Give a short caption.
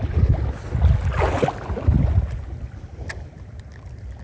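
Wind rumbling on the microphone over shallow water sloshing, with scattered clicks and knocks as an angler moves on a rocky reef flat.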